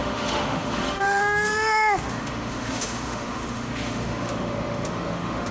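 A sheep bleating once, a single high call lasting about a second that starts about a second in and drops away at its end, over a steady low hum.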